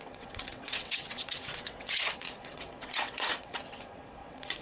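Foil wrapper of a 2020-21 Upper Deck Series One hockey card pack being torn open and crinkled by hand. It makes a string of short crinkling rustles, loudest a little past two seconds in and again around three seconds in.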